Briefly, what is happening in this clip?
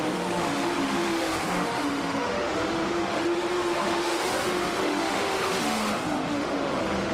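Several 410 sprint cars running at racing speed, their methanol-burning 410-cubic-inch V8s very loud, with pitch rising and falling as cars pass and go through the turns.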